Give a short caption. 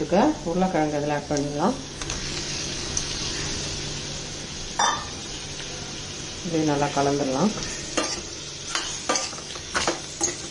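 Metal spoon stirring and scraping onions and spices in a stainless-steel kadai, with quick repeated clinks against the pan over the sizzle of frying in oil.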